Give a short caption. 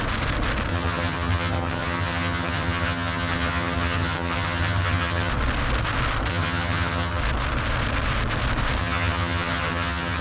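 Steady road and wind noise of a car driving along a freeway, an even rush of tyres and air that does not change.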